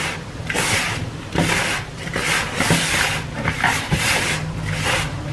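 A hand rubbing and squeezing rice flour and powdered sugar in a plastic bowl, mixing it into a dough without water. It comes as a string of soft scrunching, rubbing strokes, about one or two a second.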